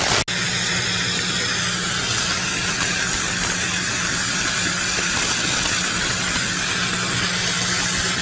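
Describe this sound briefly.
A steam cleaner's wand jets steam into the coil and fan of a wall-mounted air conditioner's indoor unit, making a steady loud hiss.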